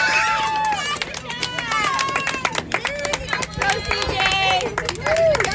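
Spectators cheering with high-pitched shouts, joined by scattered hand claps that thicken over the second half.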